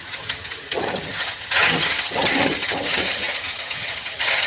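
Steel spoon scraping and clicking against a steel kadai as moringa leaves are stirred in hot oil, with the leaves sizzling. The sizzle comes up loud about one and a half seconds in.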